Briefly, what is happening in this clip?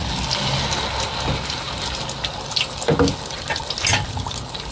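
Battered banana fritters sizzling in hot oil.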